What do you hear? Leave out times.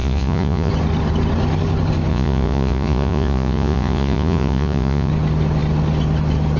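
Dodge Charger's engine running steadily while the car cruises along a road. Its low note shifts in pitch a few times with changes in speed.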